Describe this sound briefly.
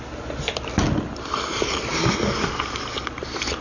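A person chewing a mouthful of soft poached egg.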